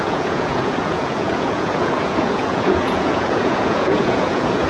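Shallow, fast mountain creek rushing steadily over rocks, with a few small splashes of a person wading through it.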